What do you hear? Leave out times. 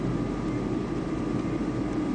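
Steady cabin noise inside a Boeing 737-400 in flight: the hum of its CFM56 turbofan engines mixed with the rush of air past the fuselage.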